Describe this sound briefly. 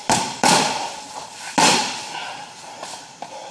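Punches landing on a hanging heavy punching bag: about a dozen sharp smacks at irregular intervals, several in quick pairs, each with a brief ringing tail.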